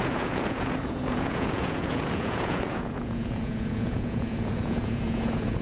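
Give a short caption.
An FPV drone's electric motors and propellers hum steadily, picked up by its onboard camera, with wind rushing over the microphone.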